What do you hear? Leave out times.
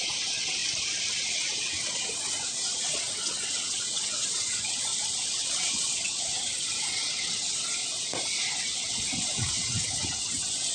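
Fast floodwater and a swollen creek rushing steadily over grass and rocks. A few light knocks are heard.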